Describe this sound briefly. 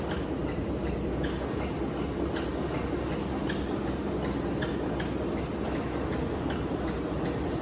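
Kobelco gyratory crusher running on hard iron ore: a loud, steady heavy rumble with frequent irregular sharp knocks and clatter of rock.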